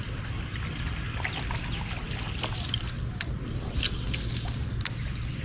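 Low, steady hum of a small fishing boat's motor, with two sharp clicks about three and four and a half seconds in.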